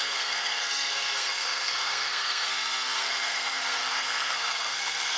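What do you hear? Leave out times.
Angle grinder with a thin cut-off disc cutting through the steel plate of a rusty disc-plough blade: a steady high-pitched motor whine with a harsh grinding hiss.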